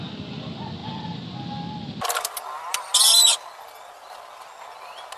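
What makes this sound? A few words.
bird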